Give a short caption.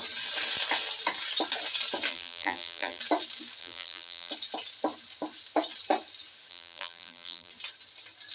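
Chopped garlic sizzling and crackling in hot oil in a wok, starting suddenly as it goes in and easing off gradually.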